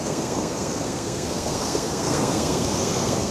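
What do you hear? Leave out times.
Sea surf washing on the beach.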